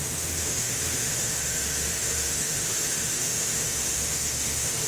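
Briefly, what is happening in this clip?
Haas MDC-500 CNC mill drill center running: a loud, steady machine noise with a strong even hiss over a low hum.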